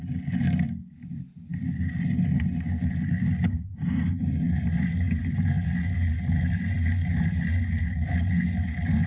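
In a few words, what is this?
ring filer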